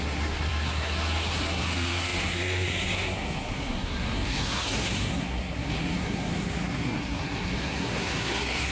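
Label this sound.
truck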